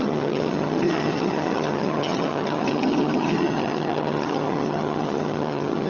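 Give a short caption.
Antique pinball machine in play.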